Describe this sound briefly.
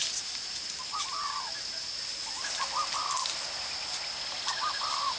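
Forest ambience.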